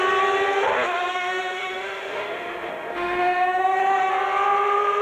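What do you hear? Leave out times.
1993 Formula One cars' high-revving engines accelerating, the pitch climbing steadily and dropping sharply at each upshift.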